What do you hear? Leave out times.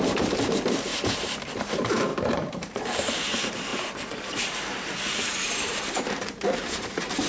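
A cardboard figure box being handled by hand: scattered taps and clicks, with stretches of rubbing and scraping as it is slid and turned over.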